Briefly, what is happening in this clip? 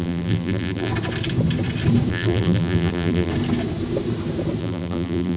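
Feed handles of a benchtop drill press being screwed by hand into the spindle hub, with light, scattered metal clicks and scraping.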